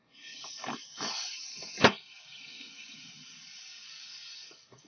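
A person blowing hard into a large latex balloon by mouth: one long hiss of breath running into the balloon, with a sharp loud click about two seconds in.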